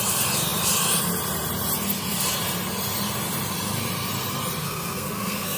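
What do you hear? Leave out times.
Gas cutting torch hissing steadily as its flame cuts and throws sparks off metal inside a tractor differential housing.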